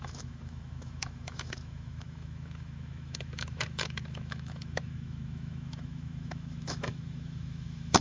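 A plastic water bottle, tossed in a flip, lands with a single sharp smack near the end. Under it runs a steady low hum, with scattered faint clicks.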